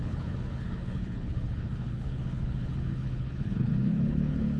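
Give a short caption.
Urban road traffic: a steady rumble of cars and buses running past.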